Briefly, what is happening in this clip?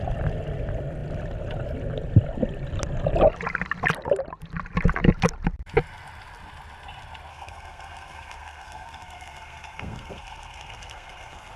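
Underwater sound picked up by a camera in its housing: a steady rush of water.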